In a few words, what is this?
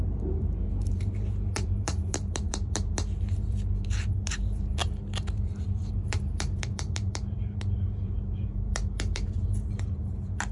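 plastic toy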